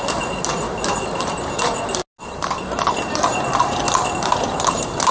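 Hooves of a carriage horse clip-clopping on stone paving at a walk, about three strikes a second, over a murmur of voices. The sound cuts out briefly about two seconds in.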